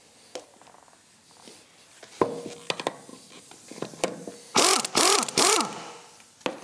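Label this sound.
impact wrench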